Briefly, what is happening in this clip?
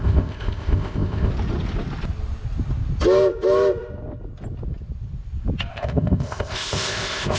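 Steam whistle on a Case steam traction engine.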